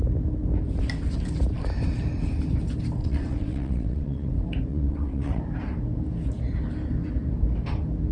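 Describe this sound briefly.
Surgical scissors snipping the sutures of a neck drainage tube: scattered small clicks and snips over a steady low hum of room equipment.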